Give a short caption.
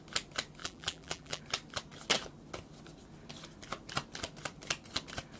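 Tarot deck being overhand shuffled by hand.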